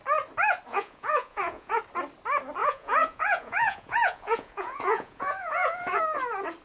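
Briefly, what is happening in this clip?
Newborn Australian Shepherd puppies whining and squeaking in quick, repeated high calls, several voices overlapping.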